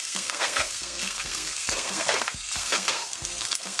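Scallions, ginger, garlic and red chili sizzling in hot oil over high heat in a nonstick pan: the aromatics being flash-fried until fragrant. A wooden spatula stirs them, with many short scrapes and taps against the pan.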